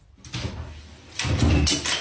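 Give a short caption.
Knocks and clattering of household objects.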